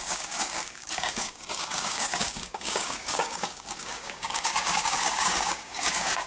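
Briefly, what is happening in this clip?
Clear plastic packaging crinkling and rustling as it is handled and pulled off the parts of a new electric egg boiler.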